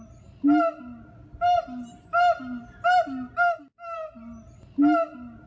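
Siamang calling with its throat sac inflated: a series of loud, short hoots, roughly one a second, each arching briefly up and down in pitch and followed by a shorter, lower note.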